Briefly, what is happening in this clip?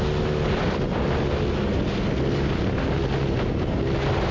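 Honda Click 150 scooter's single-cylinder four-stroke engine running steadily at highway speed, with wind and road noise.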